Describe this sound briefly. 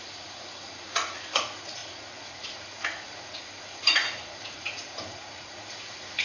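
Batter-coated apricots frying in hot oil in a pan, a steady sizzle, with scattered sharp clinks of a spoon against the pan and the batter bowl.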